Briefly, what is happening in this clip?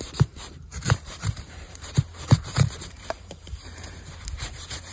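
Fixed-blade knife (Halfbreed Blades ERK-01) chopping and splitting a pine branch into kindling: a string of sharp knocks and cracks as the blade strikes and splits the wood.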